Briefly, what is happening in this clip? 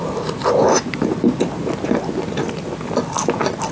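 Close-miked eating sounds: a person biting and chewing soft, moist scones.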